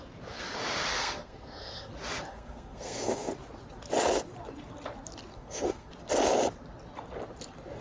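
Hot udon noodles slurped from a cup, in a string of short slurps. Two of them are loud, and there is a longer breathy rush about half a second in.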